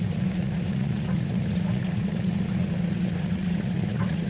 pumped mine water drains emptying into the basin
Ida-Virumaa, Estonia, 5 July